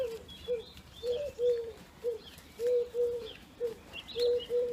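A pigeon cooing in a repeated phrase of one short and two long low notes, about every one and a half seconds, with small birds chirping faintly higher up.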